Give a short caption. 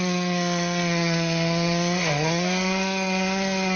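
Stihl two-stroke chainsaw running at high revs while cutting through a rain tree (Trembesi) trunk.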